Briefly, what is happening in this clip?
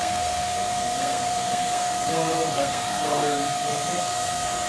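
DC lift-arc TIG welding arc on aluminum, burning with a steady hiss, with a steady high tone running underneath.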